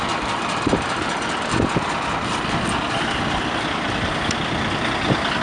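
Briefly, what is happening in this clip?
Diesel engine of a 1996 Mack Mid-Liner CS delivery truck idling steadily.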